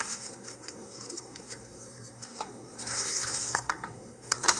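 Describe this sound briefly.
Scissors snipping through a paper sheet in a run of short, irregular snips.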